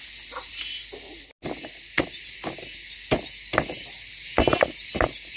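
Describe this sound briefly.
Scattered sharp knocks.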